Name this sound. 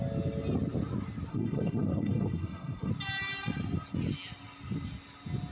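train horn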